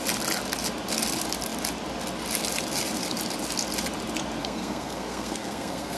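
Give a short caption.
Rolling paper crinkling and rustling between the fingers as a joint is rolled, in spells of soft crackle over a steady background hum.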